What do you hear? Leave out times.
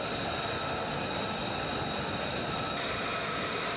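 F-35A Lightning II's single F135 turbofan running at ground idle: a steady rush of jet noise with a steady high-pitched whine over it.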